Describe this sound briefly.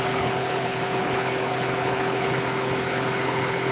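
Honda 50 hp four-stroke outboard running at a steady cruising speed, its even hum holding one pitch over a constant rush of wind and water as the boat moves.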